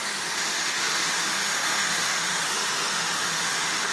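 1989 Chevrolet Silverado 1500 engine idling steadily, just restarted after sitting unused for about six years.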